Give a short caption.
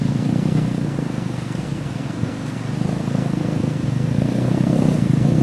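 Small road motorcycles' engines running at low speed as they ride over a rough, rocky track, the engine sound swelling and easing.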